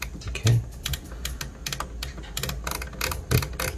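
Quick runs of small dry clicks from the detented frequency knob on an Agate AT-2040 vibration calibrator as it is turned; the clicks come faster when the knob is spun faster.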